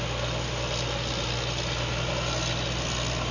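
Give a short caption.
Crawler rice combine harvester's diesel engine running steadily under load, with the threshing machinery whirring as it harvests rice.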